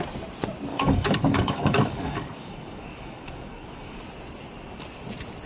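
A quick cluster of knocks and scrapes from about one to two seconds in as the mud-stuck auto-rickshaw is shoved and rocked by hand, then only a faint steady outdoor background.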